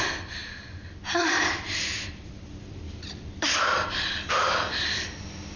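A woman gasping and breathing heavily: about five sharp, breathy gasps with short pauses between them.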